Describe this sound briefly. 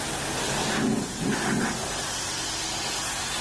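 Car-wash pressure wand spraying a high-pressure jet of water onto an engine bay.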